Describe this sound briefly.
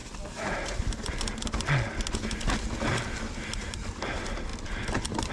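Specialized Enduro mountain bike descending a rough dirt singletrack: tyres rolling over leaves, roots and rocks, with steady clattering and rattling from the bike as it goes over the rough ground.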